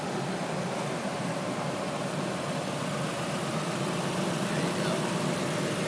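Ford 5.4-litre V8 of a 2007 Expedition idling steadily, heard from the open engine bay.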